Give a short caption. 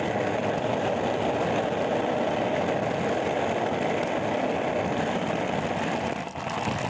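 Skateboard wheels rolling over pavement, picked up up close as a loud, steady rumble.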